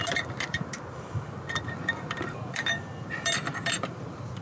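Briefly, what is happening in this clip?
Small metal parts and tools clinking and rattling as they are handled.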